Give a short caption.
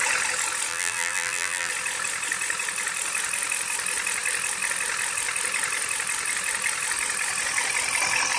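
International 7.3 IDI V8 diesel idling steadily, heard close up at the front of the engine, with the alternator V-belt running over a newly added idler pulley.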